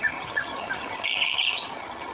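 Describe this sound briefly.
Several songbirds singing, with chirps and fast trilled phrases from different birds coming one after another, over steady background noise.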